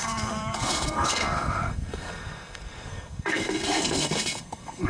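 Metal Dutch oven lid clanking and scraping as it is handled and set down on the pot, with a louder clatter about three and a half seconds in as it seats.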